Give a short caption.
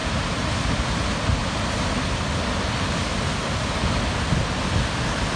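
Huka Falls on the Waikato River: a large volume of water pouring over the falls and churning in the pool below, heard as a loud, steady rush.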